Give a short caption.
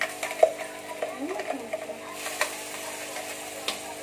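Blended spice paste sizzling and crackling as it fries in hot oil in an aluminium wok, stirred with a metal spatula.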